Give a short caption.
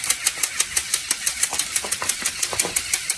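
LEGO MP5 toy gun firing full auto.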